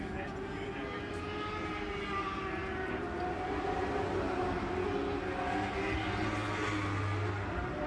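A pack of Lightning Sprint mini sprint cars racing on a dirt oval: several small, high-revving motorcycle-type engines running at once, their pitches rising and falling as they go through the turns.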